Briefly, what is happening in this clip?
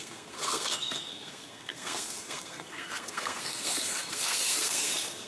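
Dry leaves and dirt rustling in a series of short scuffs as a baby macaque squirms on the ground.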